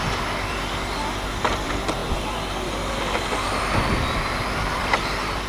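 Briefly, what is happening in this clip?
Electric radio-controlled racing trucks running laps on an asphalt track: a faint motor whine and tyre noise over a steady background, with a few light clicks.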